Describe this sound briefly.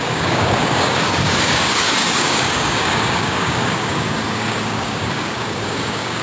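Heavy sea surf breaking on the shore, a continuous rush of water that swells into several louder crashes.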